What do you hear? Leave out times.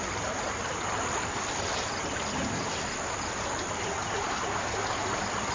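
Floodwater of the swollen Daduru Oya river rushing past in a steady, even noise.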